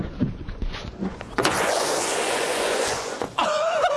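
Snowboard base sliding and scraping over plastic dry-slope matting on a quarter pipe, in two long hissing runs with a few knocks between them. Near the end a person shouts with a wavering pitch.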